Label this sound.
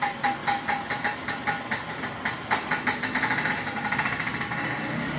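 rooster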